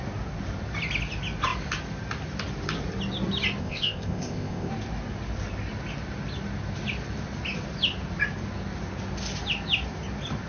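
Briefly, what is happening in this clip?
Half-grown chicks in a brooder peeping softly: scattered short, high chirps that fall slightly in pitch, with a few light clicks and a steady low hum underneath.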